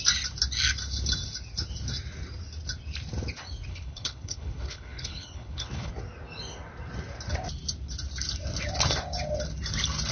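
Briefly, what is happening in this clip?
Small aviary birds bathing in a shallow steel water bowl: irregular bouts of splashing and dripping water with wing flutters as they dip and shake.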